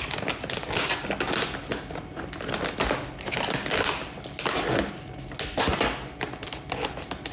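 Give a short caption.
Kitchen prep sounds: scattered clicks and items being handled and set down.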